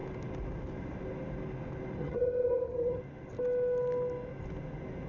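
Steady cabin rumble of an Airbus A321-231 taxiing on its IAE V2500 engines at low power, heard from a window seat over the wing. About two seconds in, two loud steady tones of just under a second each sound one after the other, with a short gap between them.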